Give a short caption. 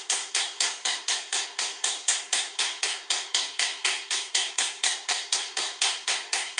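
Hammer tapping a driver to seat the pinion seal into the nose of a GM 8.2-inch 10-bolt rear axle housing.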